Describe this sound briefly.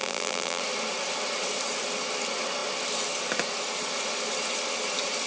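Chicken pieces deep-frying in a pot of hot oil: steady sizzling and bubbling over a steady hum, with a few brief clicks.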